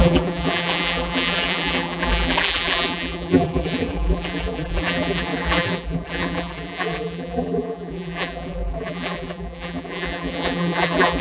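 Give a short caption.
Clear plastic packaging bags being handled and unwrapped, crinkling and rustling in irregular crackles, with a few sharper snaps here and there.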